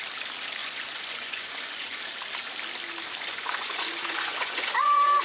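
Steady trickle of running water at a koi pond. About five seconds in there is a short, loud, held pitched sound lasting about half a second.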